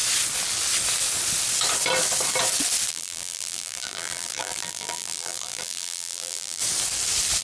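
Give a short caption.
Food frying in hot oil in cast-iron skillets on a propane camp stove: a steady sizzle with the clatter of a skillet being tossed and stirred.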